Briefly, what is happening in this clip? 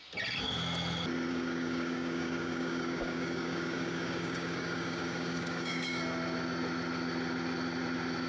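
A spindle moulder (wood shaper) runs with a loud steady hum while a wooden coat hanger blank is fed against its cutter to shape the edge.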